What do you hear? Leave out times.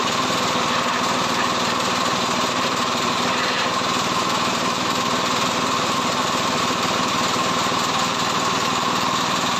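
Small engine running steadily, driving the spinning stripping drum of an abaca decorticating machine.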